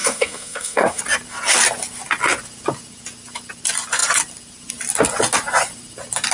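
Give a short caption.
Irregular light taps, clicks and rustles of paper and tape being handled.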